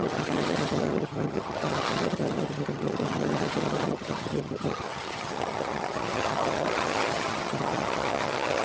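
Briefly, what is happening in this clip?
Water rushing along the hull of a sailing yacht beating to windward under sail, with wind buffeting the microphone.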